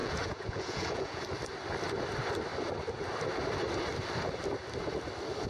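Heavy waves crashing against a concrete harbour jetty and seawater rushing across its walkway, with strong gusting wind buffeting the microphone.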